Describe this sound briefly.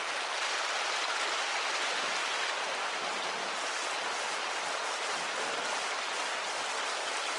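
Shallow river riffle.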